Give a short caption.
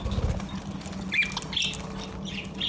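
A flock of budgerigars chirping and chattering, many short sharp calls overlapping, with the occasional flutter of wings.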